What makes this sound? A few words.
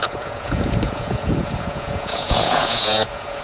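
cordless drill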